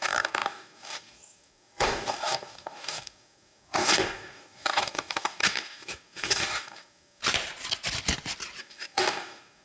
Sound effects > Objects / House appliances
Various sounds made from cardboard.